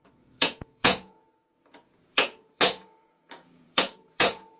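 Hammer blows on a steel rivet-heading tool (rivet snap) set on a rivet, peening it over an anvil into a round rivet head. There are six sharp metallic strikes in pairs about half a second apart, each with a short ring.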